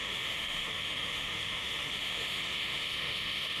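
Kitchen Craft cook's butane blowtorch burning with a steady hiss as its flame caramelises the sugar topping of a crème brûlée.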